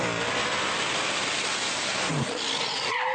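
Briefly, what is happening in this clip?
Drag car engine revving hard, its pitch rising and falling in blips.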